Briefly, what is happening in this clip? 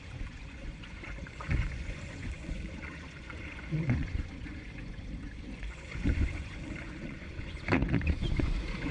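Wind buffeting the deck-mounted camera's microphone in irregular gusts, over the rush and splash of water along a Laser sailing dinghy's hull as it drives heeled through choppy water.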